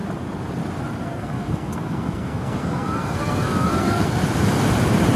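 Zero SR/F electric motorcycle on the move: wind and road noise that build steadily louder, with a faint rising whine about three seconds in, before the noise drops off near the end.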